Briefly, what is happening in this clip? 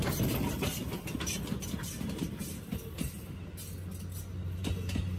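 Steam locomotive hauling passenger coaches, working hard.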